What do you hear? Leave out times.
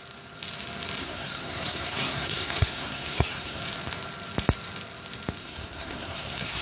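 Stick-welding arc powered by a MultiPro Solid 125 A-ST IGBT inverter welder: steady crackling and sizzling with frequent sharp pops.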